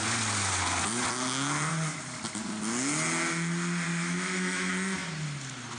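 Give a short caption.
BMW E30 3 Series rally car's engine revving hard through a tight section.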